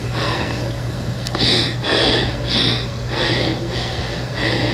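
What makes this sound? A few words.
breathing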